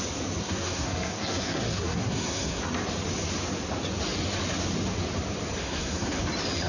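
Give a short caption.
Corrugated paper baking-mould forming machine running.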